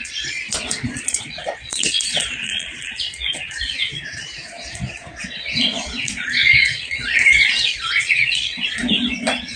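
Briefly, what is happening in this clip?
Many birds chirping and singing together in woodland, with sharp crackling snaps scattered over it as stiff dried salt cod is torn into flakes by hand.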